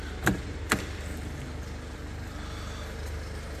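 Two sharp clicks about half a second apart as the car's front door handle and latch are worked and the door is opened, over a steady low hum.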